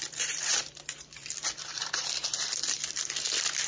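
Aluminium foil wrapper crinkling and tearing as it is peeled by hand off a giant chocolate shell, in irregular crackles.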